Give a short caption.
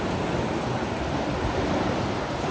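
A loud, steady rushing noise with no clear pitch.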